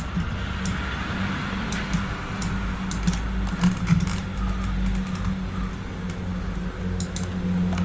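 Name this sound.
computer keyboard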